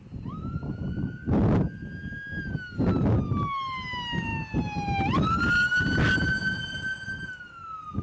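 A siren wailing. About half a second in it rises, holds, then slowly falls; about halfway through it sweeps up again, holds, and starts to fall near the end. Gusts of wind buffeting the microphone break in repeatedly and are the loudest sound.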